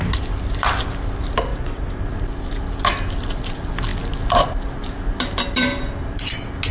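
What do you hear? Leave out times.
Metal forks clinking and scraping against a cast-iron Dutch oven as slow-cooked pork is pulled apart.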